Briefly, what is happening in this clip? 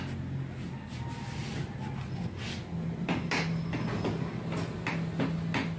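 A run of sharp knocks over a steady low hum.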